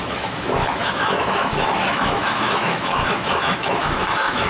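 Three-week-old French bulldog puppies whimpering and squeaking in short, irregular cries.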